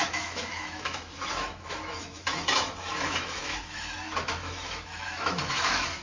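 A long metal poker scraping, rubbing and knocking against the brick floor of a wood-fired bake oven as the burning wood is raked and stoked while the oven heats up. The scraping comes in irregular strokes, loudest a little under halfway through and again near the end.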